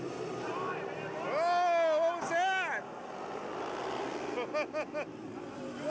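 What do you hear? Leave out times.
Several 500cc single-cylinder speedway bike engines racing around a dirt oval, their pitch rising and falling as the riders lap and slide the turns.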